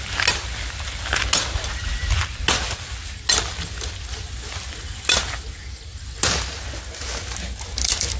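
Long wooden stick whacking into scrub and branches: about nine irregular sharp strikes, the loudest around three seconds in.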